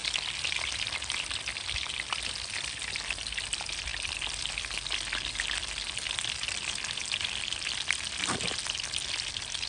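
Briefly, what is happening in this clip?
Meatballs frying in hot oil in a pan.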